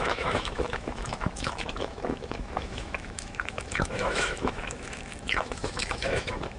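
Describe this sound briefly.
Eating spicy chicken feet: repeated biting and chewing, with many sharp crunches and clicks.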